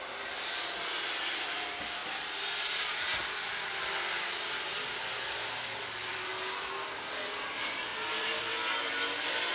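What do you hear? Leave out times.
Late model stock cars racing around an oval, their V8 engines a steady drone that rises and falls in pitch as the cars pass.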